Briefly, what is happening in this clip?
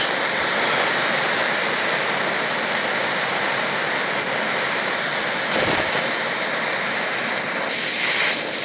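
Butane jet torch lighter.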